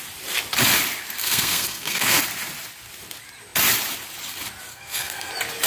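Long-handled billhook, a sickle blade on a metal pipe handle, swung into leafy weeds and brush. Three swishing chops through the stems about a second and a half apart, the last one sharper, with leaves rustling between.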